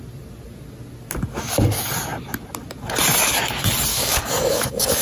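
A book page being turned by hand: a single light tap, then a soft paper rustle and slide of the page and fingers over the paper.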